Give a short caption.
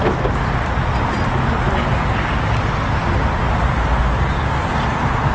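Heavy rotator tow truck's diesel engine running steadily, a constant low hum with a few faint ticks over it.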